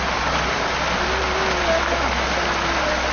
Burjasot, Valencia, España - Plaza. fuente. niños
Plaza, fuente, niños
Burjassot, Valencia, Spain, 19 April 2015, ~13:00